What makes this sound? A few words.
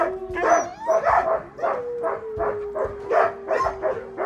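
dog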